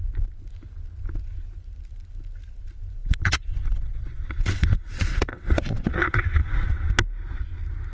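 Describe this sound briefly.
Wind rumble and handling noise on a pole-mounted action camera as skis run through deep powder, with scattered clicks and a stretch of snow hiss.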